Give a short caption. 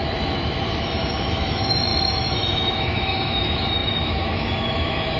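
JR Kyushu 885-series electric multiple unit pulling out of the station and gathering speed past the platform, with a steady rumble. Over the rumble run high whining and squealing tones from its running gear, some creeping up in pitch as it speeds up.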